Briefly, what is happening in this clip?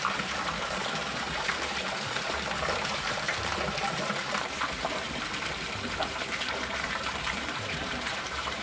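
Water falling from a pumped spout and splashing steadily, with a low machine hum under it.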